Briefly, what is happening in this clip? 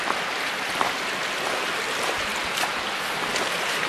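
Steady rush of creek water running over rock, with a few faint footstep crunches on sandy, rocky ground.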